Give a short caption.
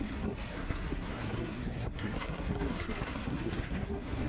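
Wind buffeting the microphone: a steady heavy rumble with frequent small knocks and rattles.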